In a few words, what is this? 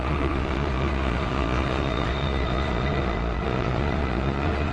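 diesel locomotive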